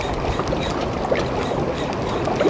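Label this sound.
water lapping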